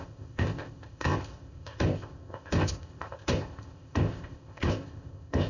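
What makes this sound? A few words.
hammer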